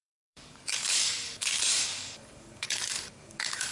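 Airsoft pistol firing quick double taps: four pairs of sharp cracks, each pair about three quarters of a second after the last.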